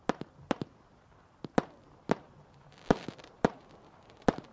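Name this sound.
fireworks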